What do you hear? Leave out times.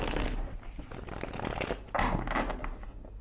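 Tarot deck shuffled by hand: a series of riffle shuffles, each a short rush of flicking cards.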